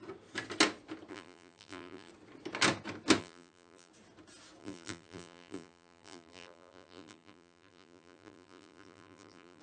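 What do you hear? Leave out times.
Front panel of a Philips N7150 reel-to-reel tape deck being fitted back on and its knobs pushed into place: scattered clicks, taps and light rattles of panel and parts.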